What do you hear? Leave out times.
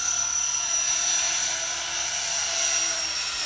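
Align T-Rex 500 electric RC helicopter in flight, its Scorpion brushless motor and rotors giving a steady high whine.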